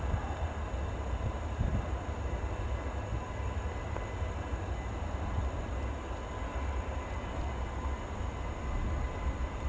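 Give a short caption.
Airbus A300 freighter's twin turbofan engines running at taxi power: a steady jet whine over a continuous low rumble.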